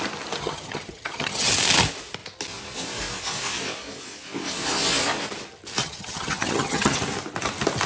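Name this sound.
plastic wrap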